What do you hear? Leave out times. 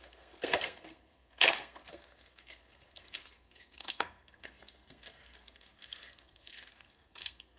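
Plastic packaging of a Pokémon trading-card collection box crinkling and crackling as it is handled and items are worked out of the plastic tray.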